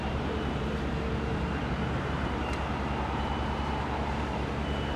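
Emirates Airbus A380-842's four Rolls-Royce Trent 900 turbofans running at low taxi thrust: a steady rumble, with a faint high whine coming and going.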